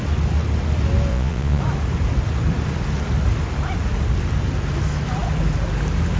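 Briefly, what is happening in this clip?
Steady low drone of a boat engine under way, with wind buffeting the microphone.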